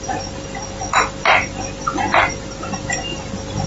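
Three light clinks of a metal spoon against a glass mixing bowl as sauce is spooned onto raw chicken, spaced about half a second to a second apart, with near silence between them.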